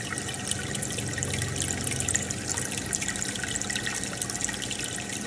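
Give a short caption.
Aquarium air bubbler running: a steady stream of bubbles rising and splashing at the water surface, a continuous trickling bubble full of small pops and drips.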